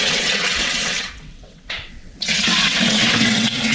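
Water running from a tap into a plastic jug. It stops a little over a second in, and water runs again from about two and a half seconds.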